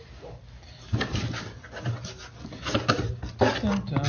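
Cardboard box being handled and opened by hand, with rustling, flap scrapes and light knocks starting about a second in.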